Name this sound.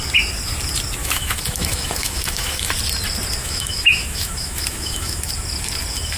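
plastic bag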